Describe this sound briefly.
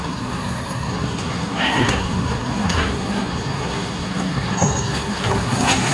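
Mercedes-Benz Econic bin lorry standing with its engine running, a steady low hum, while wheelie bins are wheeled up to and engaged on its Terberg OmniDEL rear lifts, giving several short knocks and clatters.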